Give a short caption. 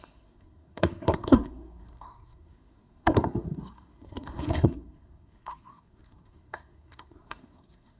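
A hammer taps a steel socket used as a drift, pressing a bulb socket into a metal turn-signal lamp housing. It starts with about ten quick light taps.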